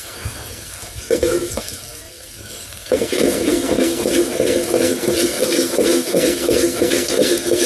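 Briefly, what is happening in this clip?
Chopped onion sizzling as it fries in hot oil in a steel pot, with a metal spoon stirring and scraping against the pot.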